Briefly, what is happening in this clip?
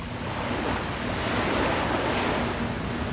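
Small waves washing up on a sandy beach, with wind on the microphone.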